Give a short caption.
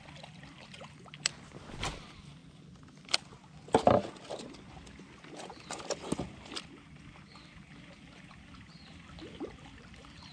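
Water lapping quietly around a wooden canoe, with scattered sharp clicks and knocks.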